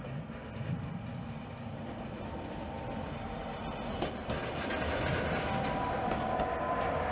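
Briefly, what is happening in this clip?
Narrow-gauge electric railcar passing close by, growing louder as it approaches, with a steady whine and a few wheel clicks as it goes past.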